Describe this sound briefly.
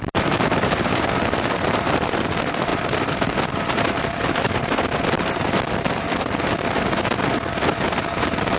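Steady rush and whine of military turbine engines and rotors from Marine MV-22 Osprey tiltrotors and UH-1Y and AH-1Z helicopters.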